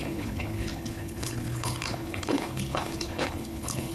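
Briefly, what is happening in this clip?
Eating sounds picked up by a lapel microphone: chewing and crunching on crispy fried chicken, with scattered sharp clicks of a spoon against plates.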